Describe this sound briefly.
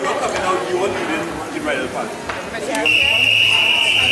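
Chatter of voices.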